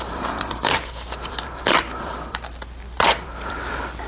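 Tear-away stabilizer being ripped by hand off the back of stitched fabric: three short tears about a second apart.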